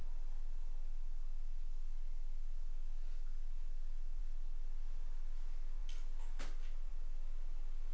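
A loud, steady low hum, with one sharp click about six and a half seconds in.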